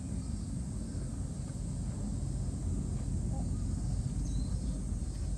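Outdoor ambience: a steady low rumble with a faint high hiss, and faint distant voices a couple of times.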